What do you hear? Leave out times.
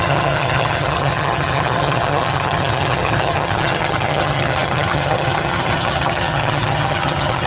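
Chicken pieces and vegetables cooking in a steel pot on a hot hob: a steady sizzle.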